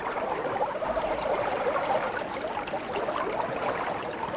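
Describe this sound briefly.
A dense wash of running water and many chirping animal calls.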